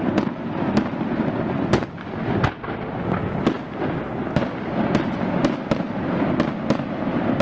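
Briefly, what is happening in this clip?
Aerial fireworks display.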